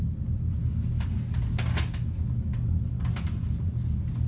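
A few light clicks and taps from a telescoping tripod stand being handled, over a steady low background hum.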